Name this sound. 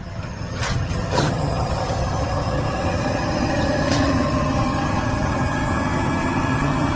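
diesel heater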